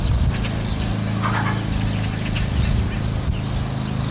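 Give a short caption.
Small birds chirping and calling on and off, over a low rumble that changes abruptly a few times.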